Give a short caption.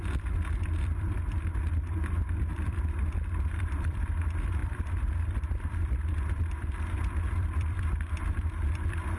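Steady wind buffeting and road vibration picked up by a seat-post-mounted GoPro Hero 2 on a moving road bike, a loud, low, unbroken rumble.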